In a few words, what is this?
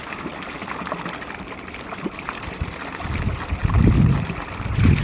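wind noise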